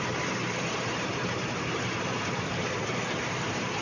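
Tractor diesel engine running steadily at working revs while it pulls a mulcher through rice stubble, the mulcher's noise mixed in with the engine.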